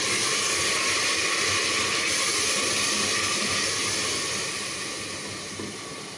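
Onion, tomato and spice masala sizzling hard in hot oil in a pressure cooker pot after a splash of water, the water flashing to steam. The sizzle swells about half a second in and then slowly dies down as the water cooks off.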